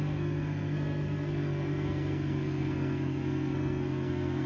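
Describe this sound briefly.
Motorcycle engines at a burnout, heard from inside a vehicle's cab: a low rumble.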